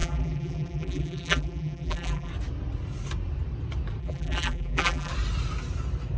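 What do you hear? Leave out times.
Steel trowel scraping as it spreads a skim coat across a wall, in many short, irregular strokes, over a steady low rumble.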